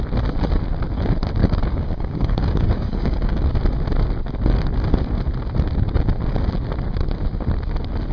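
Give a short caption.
Heavy wind buffeting the microphone at the open doorway of a moving passenger train, mixed with the train's running noise.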